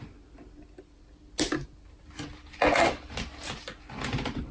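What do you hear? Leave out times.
Sparse sharp clicks and taps of small hand tools and components on a workbench as a capacitor lead is cut to length with cutters and soldered onto a potentiometer casing, over a faint steady hum.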